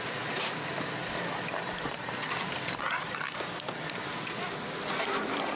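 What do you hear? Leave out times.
Ski chairlift running: a steady mechanical hum and rush, with several sharp clicks and knocks.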